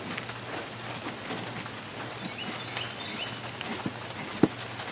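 Condor Pack Golok machete blade shaving curls down a wooden stick to make a feather stick, in light scraping strokes. Two sharp knocks come near the end, about half a second apart.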